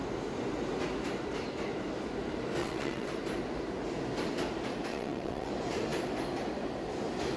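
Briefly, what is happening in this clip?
New York City subway trains in an underground station. A local train pulls out, its wheels clicking over the rail joints and its rumble running steadily.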